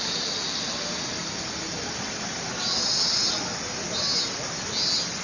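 High-pitched insect buzzing that comes and goes in pulses, a long stretch near the start and then shorter bursts about every second. Faint voices murmur underneath.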